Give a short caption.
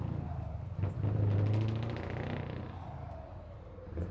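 Scania Torpedo long-nose truck's diesel engine running and pulling away with a heavy lowboy trailer, its low note rising and falling several times through the gears.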